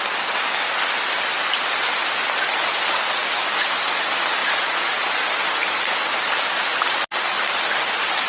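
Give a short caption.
Heavy rain falling steadily, with scattered louder drops ticking through the hiss.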